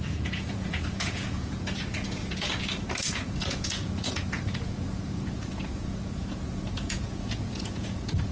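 Near-quiet room with scattered faint clicks and taps, bunched together about two and a half to four seconds in, with a couple of single ticks later.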